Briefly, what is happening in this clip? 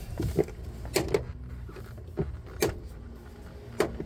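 Irregular clicks, knocks and light metallic rattles of hand work with a 10 mm wrench and bolt on an SUV door fitting, a handful of sharper knocks standing out among them.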